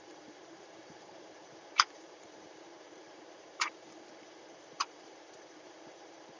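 Fingertip taps on a tablet touchscreen: three short sharp clicks, about one and a half, three and a half and four and a half seconds in, and a faint one near the end, over a faint steady hum.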